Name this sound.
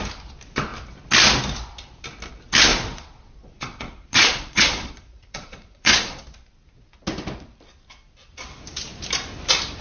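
air ratchet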